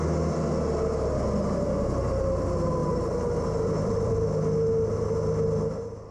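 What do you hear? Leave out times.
International Harvester Farmall 1066 tractor's diesel engine running steadily while driving, heard close from the hood.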